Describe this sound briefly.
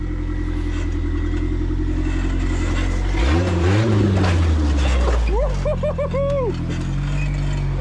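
Rock buggy engines running under load and being revved in bursts as the rigs crawl over rocks, the pitch rising and falling with each blip of throttle.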